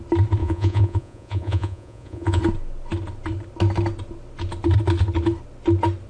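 Typing on a computer keyboard: quick runs of keystrokes in several bursts, stopping about a second before the end.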